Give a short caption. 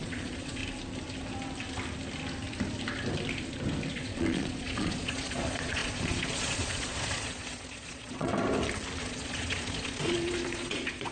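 Marinated rohu fish pieces frying in hot oil in a wok.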